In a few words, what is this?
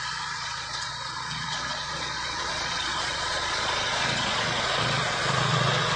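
rotary tiller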